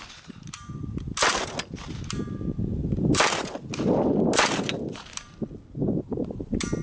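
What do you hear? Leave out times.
Sten submachine gun firing 9mm in full auto.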